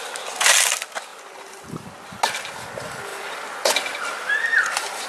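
Hand working masala-coated fish pieces in a large aluminium bowl: a short scraping rustle about half a second in, then two sharp knocks against the metal bowl about a second and a half apart.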